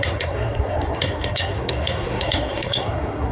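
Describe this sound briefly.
A tobacco pipe being relit and puffed.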